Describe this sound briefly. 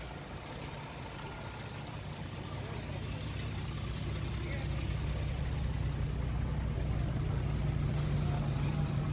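Idling V8 engine of a C3 Chevrolet Corvette.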